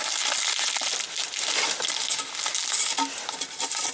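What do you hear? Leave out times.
Wood fire crackling in a small sheet-metal tent stove, a dense run of snaps and pops with rustling.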